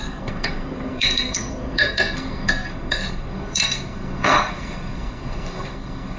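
Small metal spoon clinking against a small porcelain cup and plate: about ten light, sharp clinks with a short ring, the loudest about four seconds in, then quiet.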